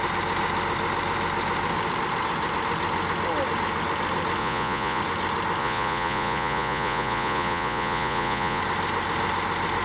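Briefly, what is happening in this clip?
Pump truck's 600 HP John Deere diesel engine running at a steady speed: an unchanging drone with a constant high hum over it.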